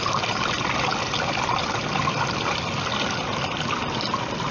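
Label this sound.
stream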